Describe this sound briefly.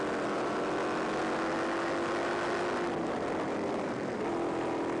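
Midwest Lights sprint car's engine heard onboard at racing speed, loud and continuous. Its pitch climbs along each straight and drops as the throttle comes off for the corners, several times over.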